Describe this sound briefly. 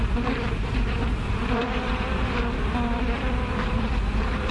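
A swarm of bees buzzing steadily, a continuous drone with wavering pitch.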